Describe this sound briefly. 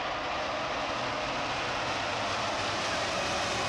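Boeing 747-200F's four jet engines at takeoff power as the heavily loaded freighter rolls down the runway.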